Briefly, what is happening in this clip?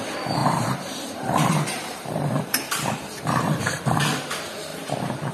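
A pug breathing noisily.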